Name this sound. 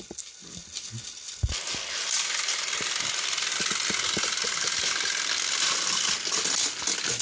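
plastic toys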